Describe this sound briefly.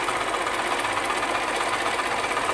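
Sewing machine running steadily without a break, an even mechanical clatter of stitching.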